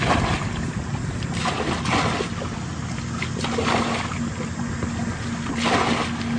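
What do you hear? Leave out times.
A small engine hums steadily.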